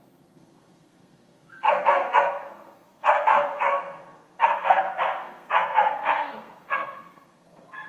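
Young Belgian Malinois barking in about five quick volleys of several barks each, with a fainter one near the end.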